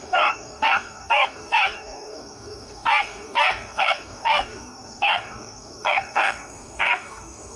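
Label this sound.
animal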